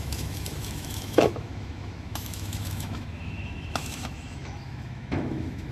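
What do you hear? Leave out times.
Stick (arc) welding on a steel gate frame.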